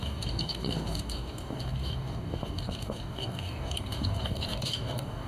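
Stoppered glass Erlenmeyer flask being shaken by hand, the liquid sloshing with quick light splashes and ticks that stop about four and a half seconds in. The shaking mixes air into the methylene blue–glucose solution and turns it blue again.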